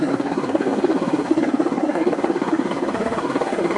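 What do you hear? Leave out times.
Steady drone of an aircraft's engines heard from inside the cabin, with a faint high whine.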